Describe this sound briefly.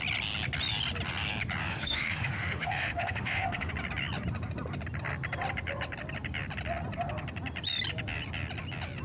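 Arctic terns calling.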